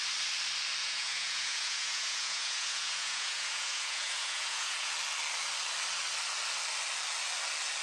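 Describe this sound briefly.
Turbocharged diesel engine of an International Harvester light pro stock pulling tractor held at high rpm under full throttle during a pull, with a loud, steady turbo hiss over a wavering engine note.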